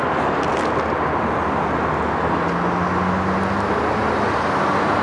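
Steady background noise of road traffic and vehicles, with a low engine hum that rises a little in pitch about two seconds in.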